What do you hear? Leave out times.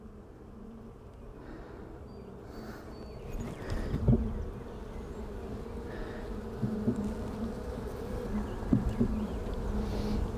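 Honey bees from an open hive buzzing steadily, the hum growing gradually louder.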